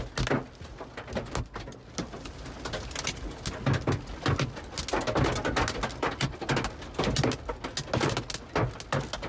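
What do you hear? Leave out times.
Hailstones the size of cricket balls pounding a car's roof and windshield, heard from inside the cabin as a dense, irregular hammering of hard knocks and thuds.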